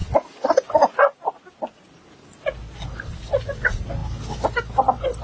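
A flock of chickens clucking in short separate calls as they peck at feed, with a brief silent gap partway through. A low steady rumble runs under the second half.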